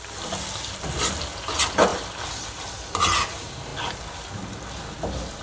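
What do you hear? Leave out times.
Orange spatula scraping and stirring chopped tomatoes with fried onions and ginger-garlic paste in a non-stick karahi, over a faint sizzle of frying in oil.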